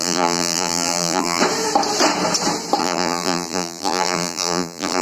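A spatula scraping and clanking against a metal kadhai in quick, uneven strokes, stirring onion and garlic frying in oil.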